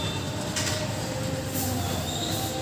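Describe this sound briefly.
Petrol pump dispenser running while fuel flows through the nozzle into a motorcycle's tank: a steady hum and rush, with a few sharp clicks.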